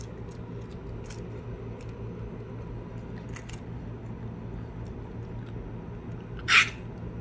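A cat biting and chewing a dried capelin held in a hand, with faint crunching clicks. About six and a half seconds in comes one short, loud cough from eating too fast.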